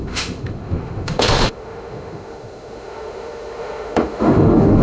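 A wooden door bangs shut about one and a half seconds in. Near the end comes a sharp clink as a bottle is set down on a glass tabletop, then a low rumble of thunder.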